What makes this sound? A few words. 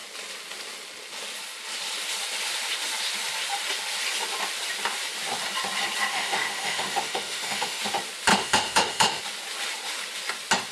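frying pan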